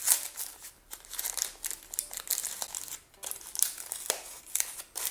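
Small paperboard blind box being torn open by hand: a run of crinkling and rustling made of many small crackles.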